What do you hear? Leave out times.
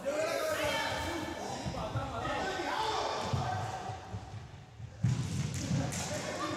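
A group's voices and calls echoing in a large sports hall.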